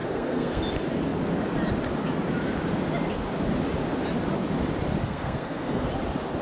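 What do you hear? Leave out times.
Strong sea surf breaking on a sandy beach, a steady wash of noise, with wind buffeting the microphone.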